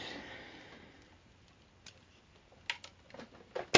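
Mostly quiet, with a faint hiss that fades over the first second, then a few small clicks in the second half and a sharper click at the very end.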